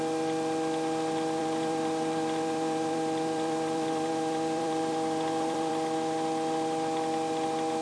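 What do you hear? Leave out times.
Light helicopter in cruising flight: the engine and rotors make a steady hum of several tones over a faint hiss.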